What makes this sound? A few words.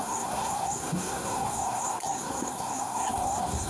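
insects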